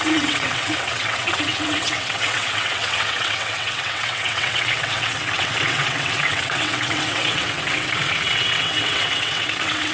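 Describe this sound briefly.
Pieces of fish shallow-frying in hot oil in a kadhai, sizzling steadily with many small crackles and pops.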